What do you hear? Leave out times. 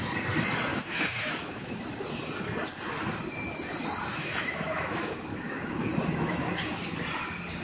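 Norfolk Southern double-stack intermodal well cars rolling past at close range: a loud, steady rumble of steel wheels on rail.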